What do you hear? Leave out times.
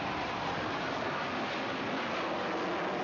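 Twin jet engines of F/A-18 Hornet fighters running loud and steady on the runway: an even, rushing jet noise that neither rises nor falls.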